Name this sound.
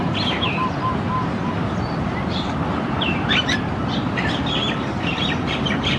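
birds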